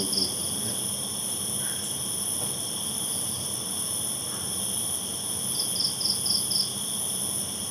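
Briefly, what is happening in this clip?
Insect chorus of crickets: a steady high-pitched trilling drone.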